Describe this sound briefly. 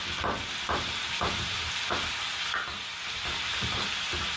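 Ground beef sizzling in a small cold-handle skillet while a spoon stirs it, with sharp metal clicks of the utensil against the pan.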